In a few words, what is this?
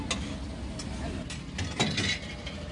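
masher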